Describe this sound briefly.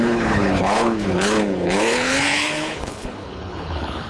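Rally car engines at full throttle, the revs rising and falling rapidly through gear changes and lifts, in several short clips one after another, with a few sharp cracks among them.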